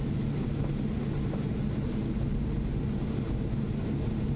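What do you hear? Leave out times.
Cabin noise inside a Boeing 737-800 taxiing on the ground: its CFM56-7B turbofan engines running at low taxi power, a steady loud drone with a low hum that shifts slightly in pitch.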